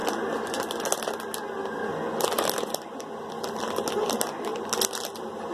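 Plastic packaging bag crinkling as it is handled and turned over in the hands, a run of irregular sharp crackles.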